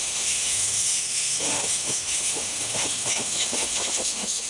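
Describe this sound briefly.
Water spraying hard from a hose nozzle, hosing mud off RC trucks.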